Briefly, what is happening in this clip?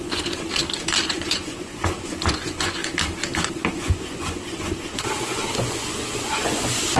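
Kitchen cooking sounds.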